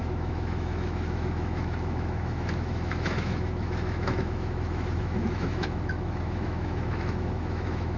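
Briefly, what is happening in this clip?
Fishing boat's engine running steadily with a low drone, with scattered sharp clicks and knocks as the gillnet and its floats pay out over the side.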